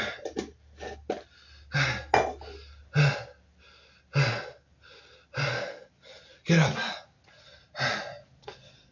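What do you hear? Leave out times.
A man's heavy, hard breathing from exhaustion during burpees.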